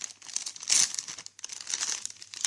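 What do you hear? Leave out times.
Foil-lined plastic snack packet (Bingo Tedhe Medhe) crinkling and being torn open by hand, a dense crackling for most of the stretch.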